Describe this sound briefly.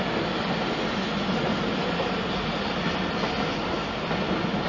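LMS Jubilee class 4-6-0 steam locomotive 45596 'Bahamas' running past on the platform road.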